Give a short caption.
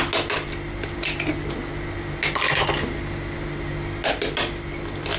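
Eggs being cracked on the rim of a bowl and dropped into minced beef.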